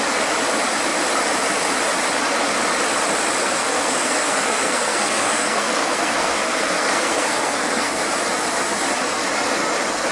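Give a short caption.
Steady rushing noise like running water.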